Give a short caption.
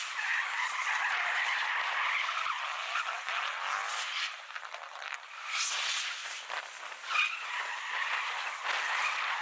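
BMW E46 rally car being driven hard through tight turns, its engine revving up and down while its tyres squeal and skid on the concrete. A few sharp cracks stand out above the engine.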